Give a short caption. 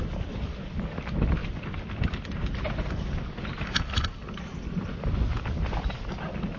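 A mountain bike being ridden down a rough enduro trail. Wind rumbles on the microphone, and the bike gives off irregular knocks and rattles as it goes over the ground.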